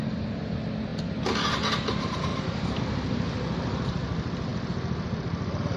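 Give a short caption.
An engine running steadily in the background.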